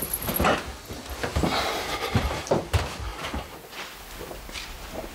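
A person getting up and moving about: rustling of clothes and bedding, then irregular footsteps, with one sharp knock about half a second in.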